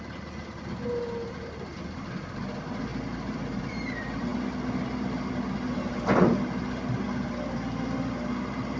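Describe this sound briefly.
Komatsu PC75UU mini excavator crawling down the steel deck and ramp of a self-loader truck.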